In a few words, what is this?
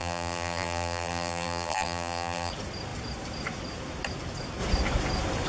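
relay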